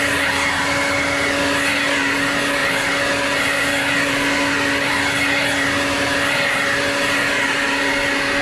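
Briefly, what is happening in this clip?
Leaf blower running at a steady full speed: a constant fan whine over rushing air, as it blows grass clippings off a concrete sidewalk.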